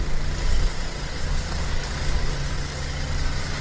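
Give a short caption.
An engine running steadily at idle, an even low hum.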